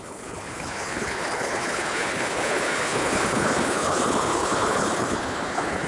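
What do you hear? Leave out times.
Sea waves breaking and washing up a sand beach, the surf rising and falling in about four slow surges, with wind buffeting the microphone.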